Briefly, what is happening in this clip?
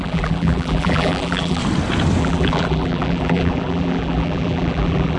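A few short knocks and clicks from gear being handled on a fishing kayak.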